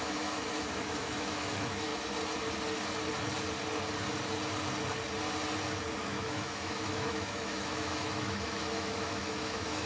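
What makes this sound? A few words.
blender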